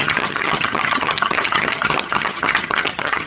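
A small crowd applauding with hand claps, the clapping dying away near the end.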